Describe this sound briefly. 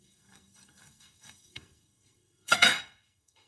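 Metal cutlery clinking against ceramic plates: a handful of separate sharp clinks with softer taps between them.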